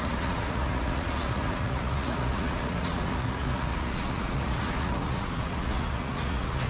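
Steady rumble and hiss of a working warehouse's machinery, with a faint steady tone running through it.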